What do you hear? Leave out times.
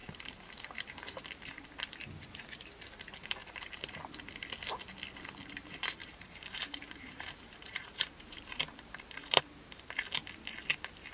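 Cat chewing and crunching a raw chicken head and raw meat.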